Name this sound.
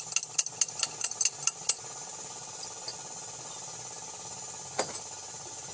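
wrench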